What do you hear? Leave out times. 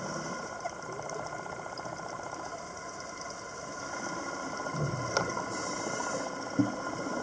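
Underwater recording through a camera housing: a steady mechanical hum from the camera, with three short bursts of scuba regulator exhaust bubbles.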